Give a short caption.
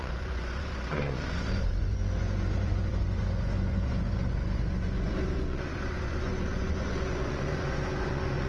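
John Deere 310SG backhoe's 4045T four-cylinder turbo diesel running.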